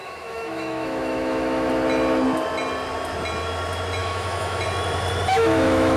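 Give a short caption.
Dubbed recording of diesel freight locomotives working.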